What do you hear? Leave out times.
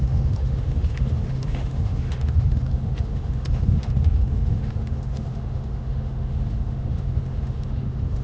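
Small waves lapping and trickling against the rocky canal bank, over a steady low drone from the bulk carrier Federal Ruhr's engine.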